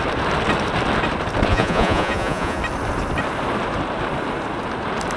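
Wind buffeting the microphone of a bike-mounted camera on a moving recumbent bicycle: a steady low rumbling rush, with a few faint high clicks about four and a half seconds in.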